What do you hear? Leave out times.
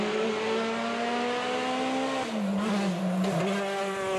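Rally car engine at full throttle, its note climbing steadily.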